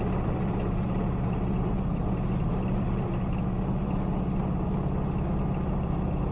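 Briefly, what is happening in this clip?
Auto rickshaw's engine running steadily as it drives along, heard from inside the open cabin.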